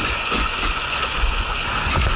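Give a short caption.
Footsteps crunching on gravel and crusted snow, as irregular clicks over a steady rushing hiss of wind and river water.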